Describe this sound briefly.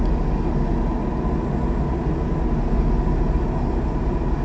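Steady low rumble of a train on the line.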